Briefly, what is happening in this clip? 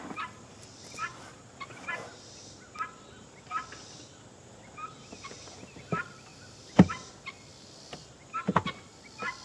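Fowl calling.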